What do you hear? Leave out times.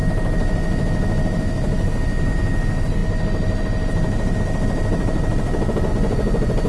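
News helicopter running steadily in flight, heard from on board: a continuous low rotor rumble with a fast chop and a steady high turbine whine over it.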